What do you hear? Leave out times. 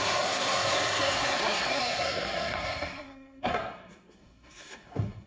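Portable band saw running and cutting through a round steel piece.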